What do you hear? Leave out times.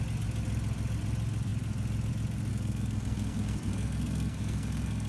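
Turbocharged 4.1-litre (274 cubic inch) stroker Buick V6 idling steadily, its even note sitting low.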